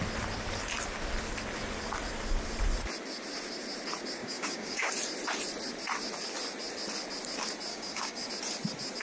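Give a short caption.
A steady, high-pitched chorus of insects chirring in coastal scrub, with scattered light clicks over it.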